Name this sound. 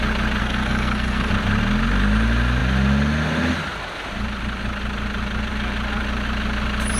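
car engine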